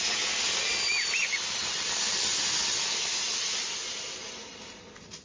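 Ground fountain firework (anar) spraying sparks with a loud steady hiss that dies down near the end.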